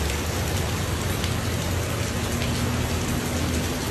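Steady hissing noise with a low rumble underneath; a faint hum joins about two seconds in.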